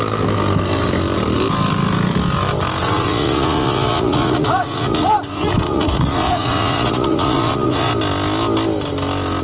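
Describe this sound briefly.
Trail motorcycle engine revving again and again under load while the bike is stuck in a deep muddy rut, its pitch rising and falling as the rear wheel spins.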